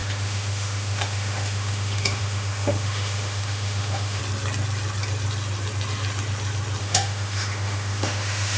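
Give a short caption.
Masala frying in an aluminium kadai, sizzling, while a metal spoon stirs and scrapes through it. The spoon clicks sharply against the pan a handful of times. A steady low hum runs underneath.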